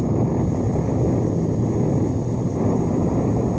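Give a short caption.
Flamethrowers firing on a newsreel soundtrack: a steady rushing roar with no separate shots or blasts, heard through old tape hiss.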